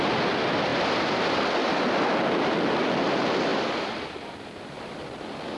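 Sea surf rushing and churning: a steady wash of water that falls away about four seconds in and surges back near the end.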